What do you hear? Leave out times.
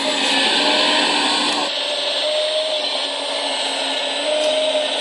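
Radio-controlled model excavator working.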